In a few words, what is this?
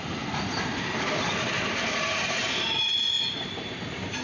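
train wheels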